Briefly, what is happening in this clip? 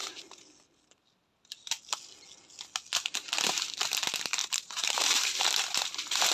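Small clear plastic bags of diamond-painting drills crinkling as they are handled.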